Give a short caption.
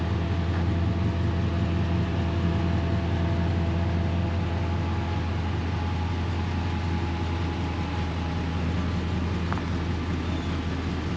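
Steady hum of a vehicle engine running, even throughout.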